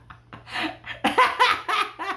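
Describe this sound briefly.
A man laughing.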